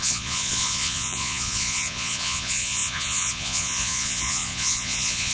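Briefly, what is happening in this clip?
Handheld electric power tool sanding a wooden carving: a steady abrasive hiss over a low motor hum, broken by many brief gaps as the tool lifts off the wood.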